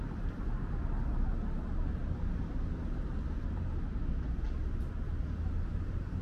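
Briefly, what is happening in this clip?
Road traffic on a city street: a steady rumble of cars driving past.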